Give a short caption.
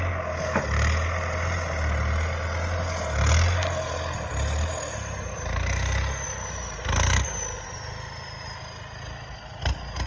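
Kubota M7508 tractor's turbocharged diesel engine working under plowing load.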